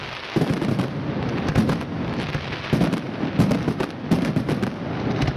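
Aerial fireworks shells bursting in quick succession: several bangs a second, overlapping, over a constant crackle.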